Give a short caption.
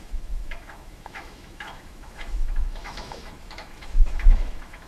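Stainless check valve being screwed by hand into the head of an mRoy diaphragm metering pump: light metal clicks with a few dull knocks from handling.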